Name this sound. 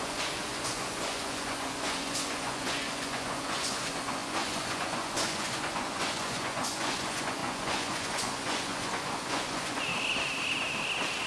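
printing machine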